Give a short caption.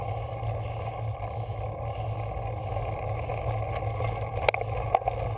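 Road bike ridden on a steep dirt and gravel road.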